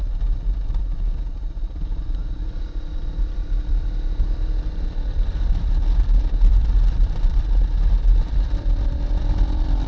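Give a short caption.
Riding noise from a Honda CRF250L motorcycle: heavy wind rumble on the microphone, with the single-cylinder engine running underneath.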